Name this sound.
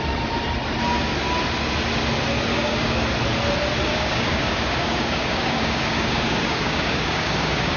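train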